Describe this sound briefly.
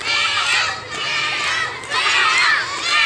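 A large crowd of young children shouting together.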